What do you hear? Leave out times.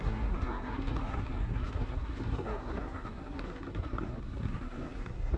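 Wind buffeting the microphone and tyres rolling over a dirt trail during a mountain-bike descent: a steady rush with a heavy low rumble that swells and dips with the riding.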